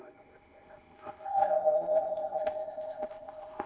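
Two-note doorbell chime sounds about one and a half seconds in: a higher ding followed by a lower dong, both notes ringing on and fading away over about two seconds.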